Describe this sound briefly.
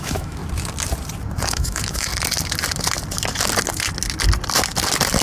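Wrapper of an Upper Deck football card pack being torn open and crinkled.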